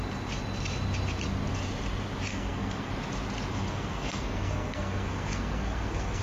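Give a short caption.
Paper rustling and crackling as it is folded and creased by hand, with a few sharper crinkles spread through, over a low steady hum.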